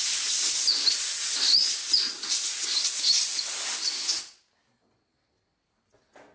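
Compressed-air blow gun hissing loudly as it blasts chips and debris out of freshly tapped blind bolt holes in a cast-iron compressor crankcase, wavering as the nozzle moves from hole to hole. It cuts off abruptly about four and a half seconds in, and a few faint knocks follow near the end.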